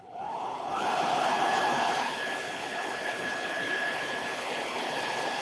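Gaabor GHD N700A hair dryer switched on at its fan setting: the motor whine rises in pitch as it spins up in the first second, runs steadily with a rush of air, then cuts off and winds down just before the end.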